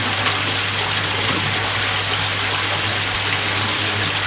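Steady trickling, running water, with a low steady hum underneath.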